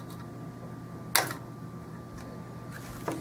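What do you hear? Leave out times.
Scattered clicks and knocks of a Norinco SKS rifle and its parts being handled on a table.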